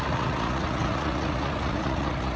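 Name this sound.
truck engine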